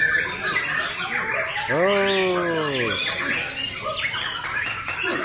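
Several caged white-rumped shamas (murai batu) singing at once, trading dense overlapping whistles, chirps and harsh rapid phrases back and forth. About one and a half seconds in, a person's long drawn-out call, rising then falling in pitch, sounds over them for a second or so.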